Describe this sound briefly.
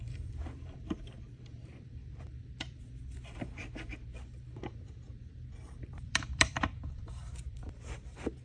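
Hand-assembly of a metal-framed table: steel bars knocked and scraped against the table's panel and bolts turned with an Allen key, making scattered small clicks and scrapes.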